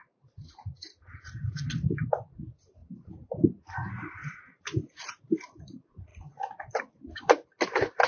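A metal oxygen-breathing-apparatus canister being handled and pushed into its holder on the rebreather: a string of clicks, knocks and scrapes, loudest as it seats near the end, with two short hisses earlier on. Inserting the canister punctures its seal to start the chemical reaction.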